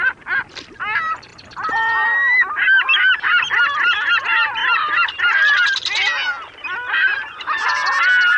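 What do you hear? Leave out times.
A flock of geese honking, many calls overlapping continuously.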